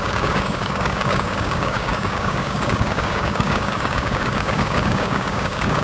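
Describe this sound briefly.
Motorboat underway: a steady mix of engine, water rushing past the hull and wind on the microphone.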